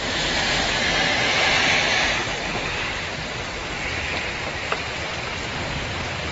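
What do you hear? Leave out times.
Steady rain falling.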